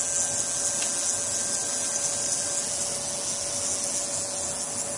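Car fuel injector on a test bench buzzing faintly and steadily as a function generator pulses its coil with a sine wave at around 150–190 times a second, over a steady hiss. On 5 volts it is near the rate at which it almost stops opening and closing.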